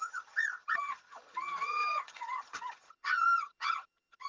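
Shiba Inu puppy whining: a string of short high-pitched whimpers, with a longer drawn-out whine about a second in and a few arching whines toward the end.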